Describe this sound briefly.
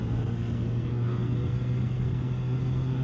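Kawasaki Concours 14's inline-four engine running steadily while the motorcycle is ridden through curves.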